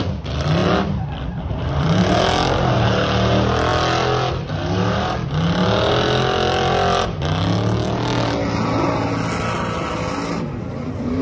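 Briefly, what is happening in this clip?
Vehicle engines revving hard, their pitch rising and falling again and again over a steady rushing noise.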